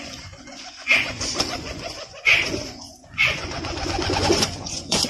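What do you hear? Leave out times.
Doves cooing over and over.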